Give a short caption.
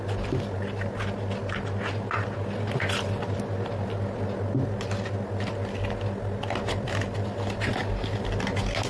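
Scissors cutting thin cardboard: irregular short snips and crunchy clicks of the blades closing through the board, over a faint steady hum.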